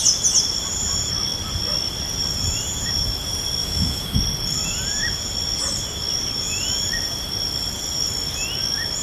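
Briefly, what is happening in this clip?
Steady high-pitched insect drone made of several unbroken tones, one of them pulsing.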